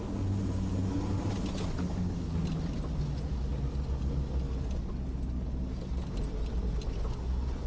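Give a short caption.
Toyota Land Cruiser 80 engine heard from inside the cabin while driving, its revs rising and falling, with occasional knocks.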